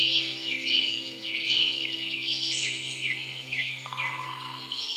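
A chorus of small birds chirping and twittering over a low steady hum. The hum stops near the end and the whole sound fades down.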